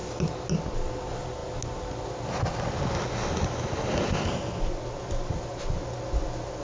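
About four light taps as glitter is shaken from its container into a bottle of clear hand sanitizer, then one sharp click a little after one and a half seconds in. After that only faint handling noise and a few soft knocks over a faint steady hum.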